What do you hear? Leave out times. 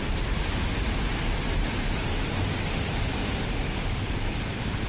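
Rain falling: a steady, even hiss with no letup.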